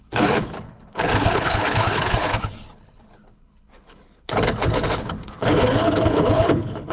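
Starter cranking the 1948 Diamond T pickup's flathead six in several bursts, then steadily from about five and a half seconds in, as the engine is tried for a first start after sitting for decades.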